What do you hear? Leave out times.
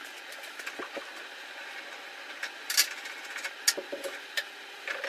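Clicks and knocks of hand tools and a wooden workpiece being handled and set down on a stopped spindle moulder's metal table, over a steady background hum.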